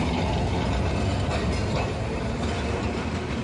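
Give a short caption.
Vintage electric tram running past close by: a loud low rumble.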